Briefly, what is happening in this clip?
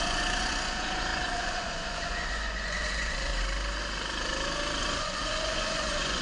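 Go-kart driven hard around an indoor track, heard from on board.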